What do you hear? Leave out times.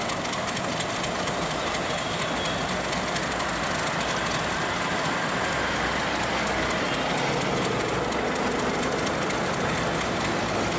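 Diesel locomotive engine running as a passenger train pulls slowly out.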